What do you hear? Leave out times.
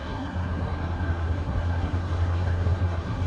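Tractor engine pulling a hay wagon, running with a steady low drone, mixed with wind noise on the microphone.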